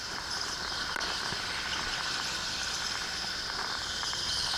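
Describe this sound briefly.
Electric go-kart running at speed, heard from onboard: a high-pitched whine that rises and falls continuously over a steady hiss.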